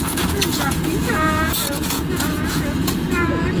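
Crinkling and clicking of a foam takeout container and plastic bag being handled, over a steady low hum in a car cabin, with bits of a person's voice in between.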